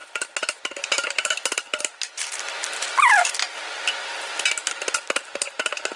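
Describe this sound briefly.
Rapid, irregular tapping and rattling on a greased metal cake tin as it is tilted and tapped to spread a dusting of flour over the inside.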